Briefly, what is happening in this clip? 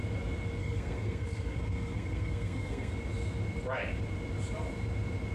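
Steady low machinery rumble with a thin, high steady hum, heard in a lecture room aboard a cruise ship. Faint off-microphone speech of an audience member asking a question runs under it.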